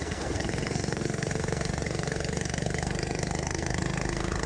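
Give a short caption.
Mini bike's small gas engine running steadily while being ridden along the road.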